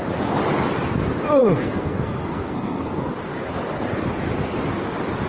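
Surf washing in over a sandy beach, with wind buffeting the microphone. About a second in there is a brief cry that falls steeply in pitch.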